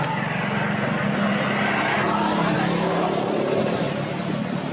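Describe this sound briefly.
A motor vehicle passing by.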